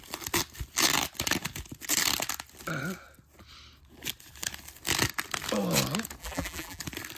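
Plastic cling wrap being pulled, stretched and torn off a cardboard shoebox, crinkling in irregular loud bursts with a couple of short squeaks.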